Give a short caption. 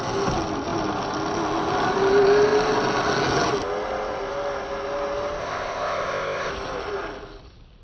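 Electric motor and gear drivetrain of a 1/10-scale Traxxas TRX-4 RC crawler whining under power over a gritty rustle.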